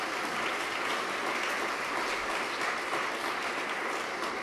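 Audience applauding steadily: a roomful of people clapping at the close of a talk.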